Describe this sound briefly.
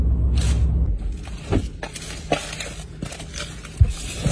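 Paper food wrapper crinkling and rustling, with scattered small clicks and knocks.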